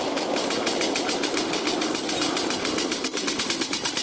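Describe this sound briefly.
Live-steam scale model of ET&WNC No. 12 'Tweetsie' pulling away and gathering speed.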